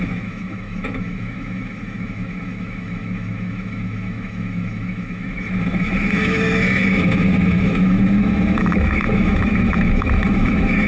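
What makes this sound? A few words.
vehicle engine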